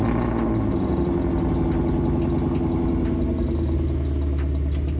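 Whipple-supercharged Ford Mustang V8 fires up with a sudden loud start, its pitch easing down over the first second or so into a steady idle.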